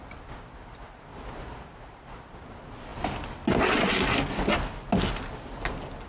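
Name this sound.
potting soil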